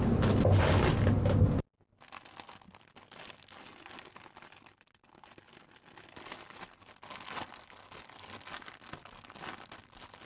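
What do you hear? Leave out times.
Plastic packaging of a cross-stitch kit crinkling and rustling as it is handled.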